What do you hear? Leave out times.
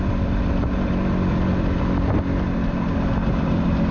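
1976 Yamaha RD400's two-stroke parallel-twin engine running under way.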